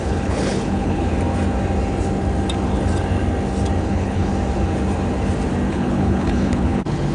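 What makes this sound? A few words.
water pump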